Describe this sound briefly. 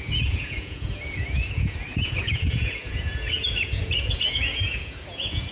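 Morning chorus of many small birds chirping continuously over a steady high insect drone.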